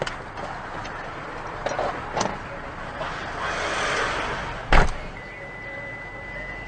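Traffic passing a stopped car, heard from inside it: a truck swells past about three to four seconds in. A single sharp knock, the loudest sound, comes about five seconds in, and right after it a steady high-pitched tone starts and holds.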